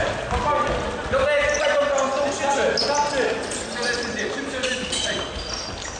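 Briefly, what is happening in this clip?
A futsal ball being kicked and bouncing on a wooden sports-hall floor.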